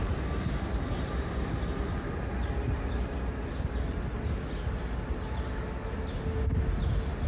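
Outdoor background of a low steady rumble, with faint high bird chirps now and then and a soft bump near the end.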